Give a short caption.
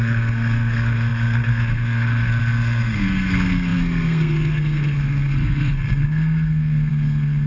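Yamaha TMAX maxi-scooter's parallel-twin engine running hard on track, its note held steady by the CVT on the straights, falling off several times as the throttle shuts for corners and climbing back as it opens again. Wind rushes over the microphone throughout.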